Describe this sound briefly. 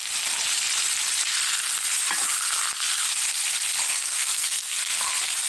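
Steaks sizzling steadily in butter and garlic in a cast-iron skillet. A few sharp clicks of a fork and spatula on the pan come as the steaks are turned over.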